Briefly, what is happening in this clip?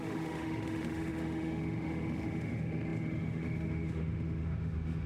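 Airliner cabin noise: the jet engines running with a steady rumble and a steady whine over it.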